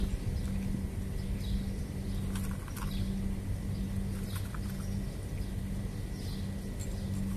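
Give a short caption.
A cat crunching dry kibble, short runs of crisp clicking chews with pauses between them. Birds chirp now and then, over a steady low hum.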